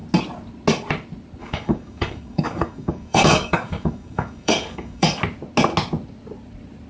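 A potato masher knocking and clanking against a steel saucepan while potatoes are mashed, a dozen or so sharp knocks at an uneven pace. The loudest comes about three seconds in, and the knocking dies away near the end.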